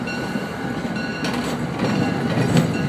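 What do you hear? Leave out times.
NJ Transit commuter train passing.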